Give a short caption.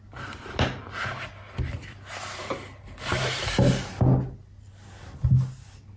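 Cardboard watch packaging being handled on a wooden table: cardboard rubbing and sliding as boxes come out of their sleeves, with scattered thuds as they are set down.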